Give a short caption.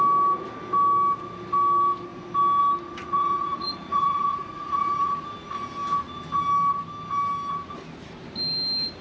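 Gas pump keypad beeping: short high beeps come in an irregular string as buttons are pressed.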